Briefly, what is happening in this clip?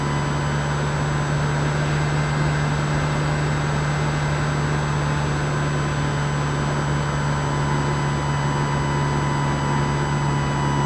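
Motor and propeller of an X-8 RC flying wing heard in flight from a camera on the airframe: a steady drone with higher whining tones over wind rush.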